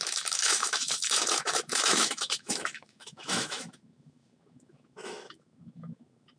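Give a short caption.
Foil wrapper of a baseball card pack being torn open and crinkled: a sharp knock first.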